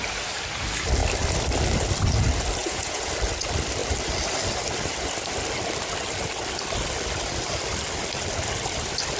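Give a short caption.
Shallow stream running steadily over rocks, with a few scattered sharp clicks.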